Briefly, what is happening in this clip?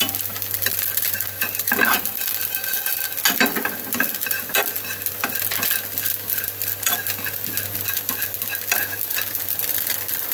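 Dried baby sardines (chirimen jako) being pan-toasted in a nonstick frying pan: a light sizzle and crackle, with frequent irregular clicks and scrapes of wooden chopsticks stirring against the pan.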